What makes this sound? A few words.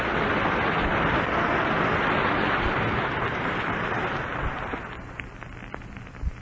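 applause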